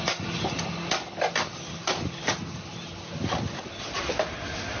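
A hammer striking a black plastic helmet shell set in a crusted mould, knocking it loose. There are about seven sharp blows in the first two and a half seconds, then a few lighter knocks.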